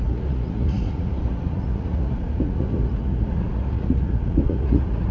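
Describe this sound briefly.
Steady rumble of a passenger train's wheels on the rails, heard from inside a coach by the window, with light scattered knocks.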